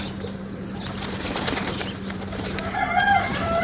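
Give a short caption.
Homing pigeons bathing in a shallow tub of water, wings beating and splashing in sudden flurries.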